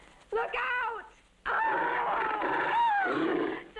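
A film monster's animal-like vocal cries: a short cry about half a second in, then a longer, louder one from just under two seconds in until near the end, its pitch wavering.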